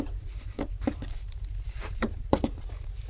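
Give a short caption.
Slime being squeezed and poked by hand, giving about a dozen short wet clicks and pops at uneven intervals over a steady low hum.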